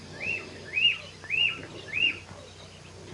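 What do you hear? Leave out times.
Young pheasants peeping.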